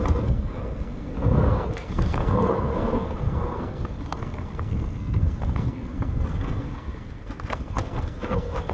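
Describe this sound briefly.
Magura MT7 four-piston hydraulic disc brakes on a downhill mountain bike juddering under braking: a humming drone that swells and fades several times as the brakes are applied. Under it is the rumble of knobby tyres on a dirt trail and wind. The rider doesn't know what causes the judder.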